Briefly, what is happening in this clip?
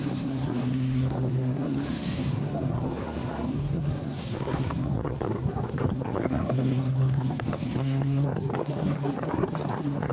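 Small boat's motor running at a steady cruising hum while the boat crosses choppy sea, with wind buffeting the microphone and water splashing against the hull.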